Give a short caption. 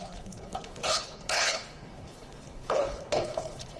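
Metal ladle stirring and scraping through thick, wet rice and lentils in a pressure cooker, in uneven strokes with several louder ones.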